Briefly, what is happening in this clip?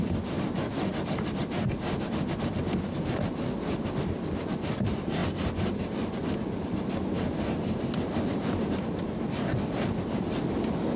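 Hands pushing a seat heater pad in under a car seat cushion's fabric cover: continuous rubbing and rustling of cloth and pad, with scattered small clicks and knocks.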